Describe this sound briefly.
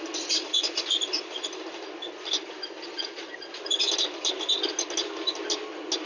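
Light, irregular clicking and rattling inside a moving vehicle on a cobbled road.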